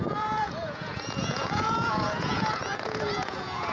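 Many spectators shouting and calling out at once as racehorses gallop past on a sand track, with the drumming of hooves beneath the voices.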